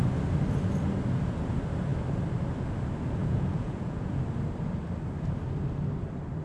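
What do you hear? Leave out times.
Tesla Model S Plaid at full acceleration down a drag strip, heard from inside the cabin: a thin electric-motor whine climbs in pitch while road and wind noise swell into a steady loud rush.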